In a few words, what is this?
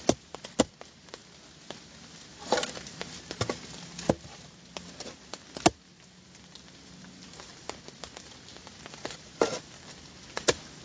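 knocks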